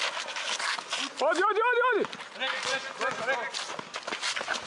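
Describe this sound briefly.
Outdoor pickup basketball: sneakers scuffing and slapping on an asphalt court and a ball bouncing, heard as a string of short knocks.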